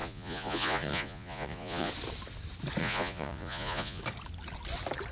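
Irregular splashing and sloshing at the side of an inflatable boat, with sharp knocks, as a caught catfish is held at the surface and put on a stringer.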